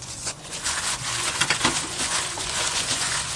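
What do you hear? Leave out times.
A hand in a thin plastic glove mixing seasoned shrimp in a stainless steel bowl.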